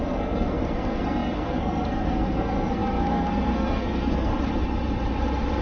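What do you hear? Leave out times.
SODI LR5 rental kart's 160 cc four-stroke engine running under racing load, heard close up on board, its pitch rising and falling gently as the kart slows for corners and accelerates out of them.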